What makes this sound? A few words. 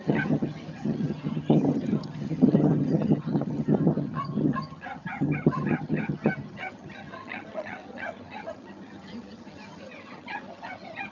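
dog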